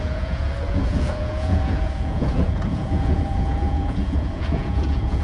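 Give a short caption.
Yurikamome rubber-tyred automated train heard from inside the car as it gathers speed.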